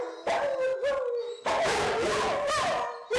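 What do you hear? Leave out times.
Several dogs howling together in a wavering chorus, a yellow Labrador retriever among them.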